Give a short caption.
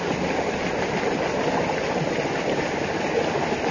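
Water rushing steadily through a narrow concrete-lined irrigation channel, a continuous even rush.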